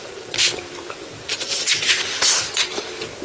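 Paper exam sheets being turned and handled: a run of short paper rustles, the sharpest about one and a half and two and a half seconds in.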